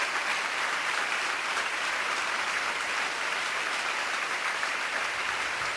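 A large audience applauding, a steady round of clapping that holds at an even level throughout.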